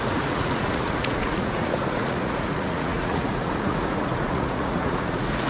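Steady rushing of a creek's flowing water over riffles.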